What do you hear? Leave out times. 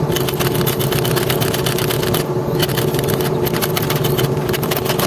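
Excavator's diesel engine idling steadily, an even, unchanging drone with no change in speed.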